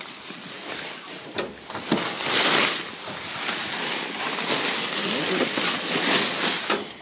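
Plastic tarp rustling and crackling as a load of grass clippings is tipped off it into a bin, with louder crinkles about one and a half to two and a half seconds in.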